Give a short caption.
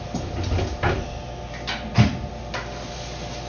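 A few knocks and clunks inside the cab of a stationary JR West 225 series electric train as the driver comes in and takes the driving position.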